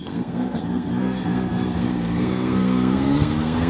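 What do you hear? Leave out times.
Small ATV's engine approaching and getting steadily louder.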